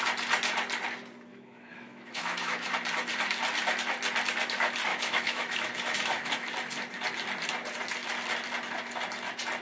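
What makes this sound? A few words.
cocktail shaker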